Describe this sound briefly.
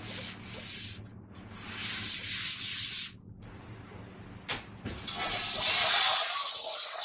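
Dishes being scrubbed in a series of short rubbing strokes.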